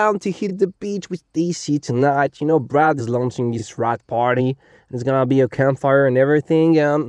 Speech > Solo speech
Surfer dude - Cringe BF voice message
Subject : Recording my friend going by OMAT in his van, for a Surfer like voice pack. Date YMD : 2025 August 06 Location : At Vue de tout albi in a van, Albi 81000 Tarn Occitanie France. Shure SM57 with a A2WS windshield on the left channel, and a Samsung A51 phone on the right channel. Weather : Sunny and hot, a little windy. Processing : Trimmed, some gain adjustment, tried not to mess too much with it recording to recording. Done inn Audacity. Some fade in/out if a oneshot.